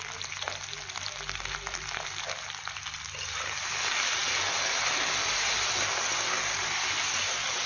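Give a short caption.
Diced potatoes and tomato sizzling in hot oil in a kadai while a spatula stirs and scrapes them.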